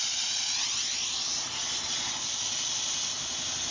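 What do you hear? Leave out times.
Air-bag suspension of a 1953 Chevrolet coupe venting air with a steady, loud hiss as the car is let down onto its wheels.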